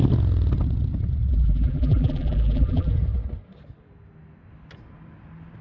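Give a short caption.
Harley-Davidson Road Glide's V-twin engine through Vance & Hines 4.5-inch high-output mufflers, a deep sound falling back from a rev to idle.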